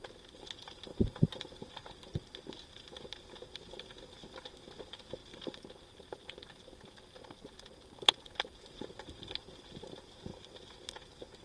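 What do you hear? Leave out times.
Underwater reef ambience.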